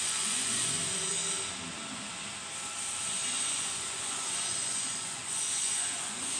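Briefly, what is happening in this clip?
Spindle of a 5-axis CNC router milling a wooden ball, running with a steady high whine.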